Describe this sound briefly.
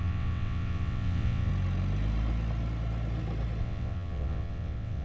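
Bulldozer's diesel engine running steadily.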